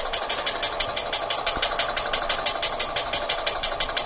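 24 V DH48S-S timer relay clicking rapidly, about ten clicks a second, as it switches its LED load on and off in its fastest cycle. A steady hum from the power supply runs underneath.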